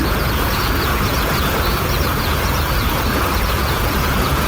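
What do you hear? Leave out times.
A river flowing with a steady, even rush, and faint small chirps scattered over it.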